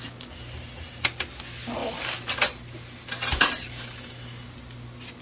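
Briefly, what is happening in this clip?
KitchenAid stick blender motor winding down after being switched off.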